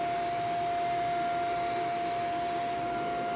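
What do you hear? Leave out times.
Shark upright vacuum cleaner running steadily while being pushed over carpet. Its motor makes a constant whine over the rush of airflow.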